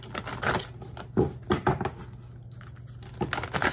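Tarot cards being shuffled and handled by hand: a string of sharp card slaps and flicks, in loose clusters with short pauses between.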